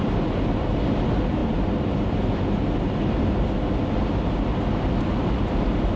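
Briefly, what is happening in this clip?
Steady road, tyre and engine noise inside a moving car's cabin, picked up by a windscreen-mounted dashcam. A faint steady hum runs through it.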